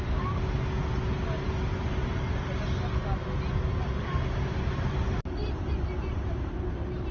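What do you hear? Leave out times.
Minibus running on the road, heard from inside the cabin: a steady low engine and road rumble, with passengers' voices chattering faintly over it.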